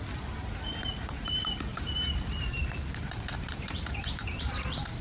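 Small birds chirping: short high whistled notes repeating every half second or so, with a few quick rising-and-falling chirps near the end. A scatter of sharp ticks runs through the middle.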